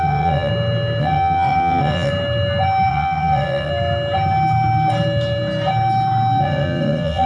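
Railway level-crossing warning alarm sounding a repeating two-tone high-low signal, each note a little under a second, over a low steady rumble: the crossing is closed for an approaching train.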